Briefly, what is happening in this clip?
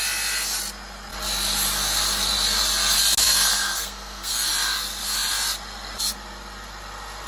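Motor-driven abrasive wheel grinding a riveted wooden knife handle to shape: a steady motor hum under repeated rasping grinding passes.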